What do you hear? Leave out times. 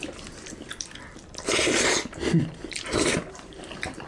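Close-miked eating sounds: wet, irregular chewing and lip smacking as mouthfuls of rice are eaten by hand, mixed with the squish of fingers working rice in a metal wok. A few louder smacks stand out now and then.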